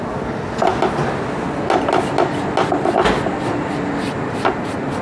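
Sharp knocks and clinks as a grinding stone is tapped against and scraped over a small terracotta bowl to empty out freshly ground spice: two knocks about half a second in, a quick run of them around one and a half to two and a half seconds in, and one more near the end.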